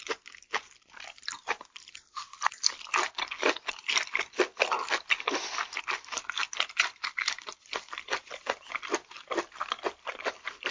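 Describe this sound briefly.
Close-miked chewing of chewy raw flatfish sashimi: a continuous run of wet mouth clicks and smacks, with only brief lulls.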